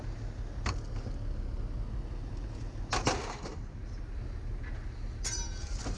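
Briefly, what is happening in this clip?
Scrap metal and junk being unloaded from a trailer by hand: scattered clanks and knocks as pieces are pulled off and dropped onto the ground, over the steady low rumble of an engine running.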